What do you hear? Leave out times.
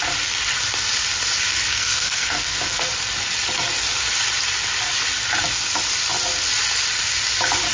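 Raw shrimp frying in hot oil in a non-stick frying pan.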